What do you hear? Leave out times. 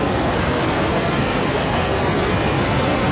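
Steady rush of fast-flowing river water, an even noise with no change in level.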